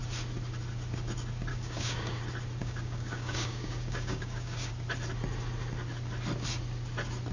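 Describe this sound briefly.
Fountain pen's fine steel nib scratching across lined paper as a sentence is written, with scattered small ticks as the nib touches down and lifts. Under it runs a steady low hum.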